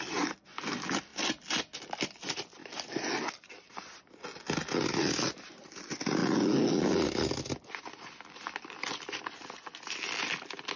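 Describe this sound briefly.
Packaging being opened by hand: a taped cardboard mailer torn open.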